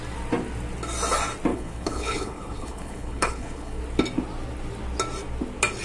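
Steel ladle scooping thick carrot halwa out of a kadai, scraping and knocking against the pan in repeated clinks about once a second.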